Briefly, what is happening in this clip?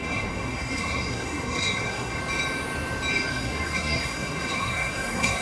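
Metra push-pull commuter train arriving at a station cab car first, its rumble building as it draws in.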